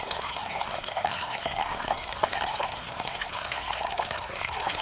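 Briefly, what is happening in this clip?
Garden fountain water trickling and splashing steadily.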